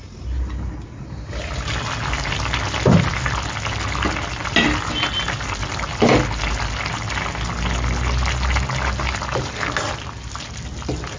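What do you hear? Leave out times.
Eggplant and potato curry cooking in a nonstick frying pan: a steady wet sizzle and bubble of the liquid, with a wooden spatula knocking and scraping against the pan several times.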